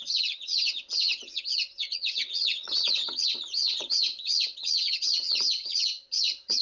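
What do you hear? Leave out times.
A group of day-old chicks peeping continuously, many rapid high-pitched cheeps overlapping one another.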